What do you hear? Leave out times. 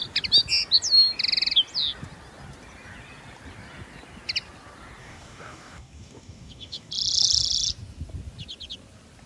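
Small birds chirping, in quick runs of short calls throughout.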